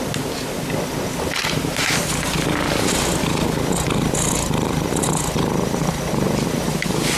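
Domestic cat purring close to the microphone, a pulsing rumble that sets in about two and a half seconds in and carries on. It follows a few sharp clicks, the loudest about one and a half seconds in.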